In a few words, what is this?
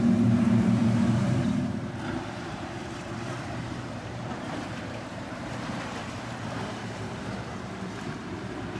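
motorboat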